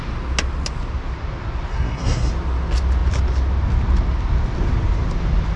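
A car's door mirror being pushed and wiggled by hand on its mount, giving two sharp plastic clicks about half a second in, then a short scrape and a few lighter taps. A steady low rumble runs underneath.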